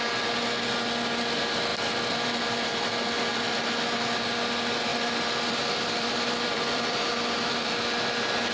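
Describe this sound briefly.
Small plastic electric fan running steadily close by, a constant rush of air with a steady motor hum.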